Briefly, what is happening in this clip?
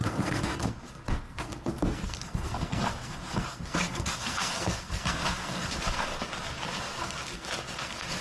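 Packaging being handled and unwrapped: bubble wrap crinkling and rustling.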